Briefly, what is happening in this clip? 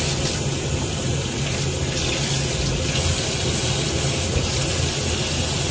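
Kitchen faucet running steadily into a stainless steel sink as raw steak is rinsed under the stream by hand.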